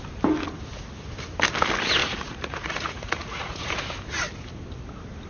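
Split firewood being handled at a steel fire ring: a few short knocks and rustles as logs come out of a plastic bag and are set on the grill grate, with footsteps on pine needles. It goes quieter for the last second or so.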